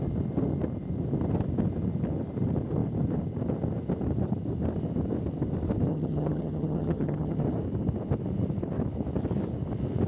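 Wind buffeting the microphone of a moving motorcycle, a steady rushing noise, with the motorcycle's engine running beneath it.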